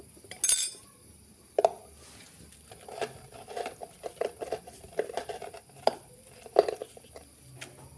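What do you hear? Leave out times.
A spoon clinking and scraping against a mortar holding watery ground spice paste.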